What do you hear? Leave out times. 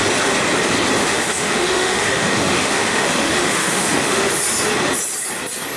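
Grain hopper wagons of a long freight train rolling past on the rails, with a steady high-pitched wheel squeal over the rumble.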